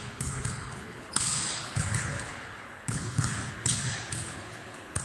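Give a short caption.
Volleyballs being bumped off forearms and bouncing on a sports hall floor: many sharp slaps and thuds at uneven intervals, echoing in the hall.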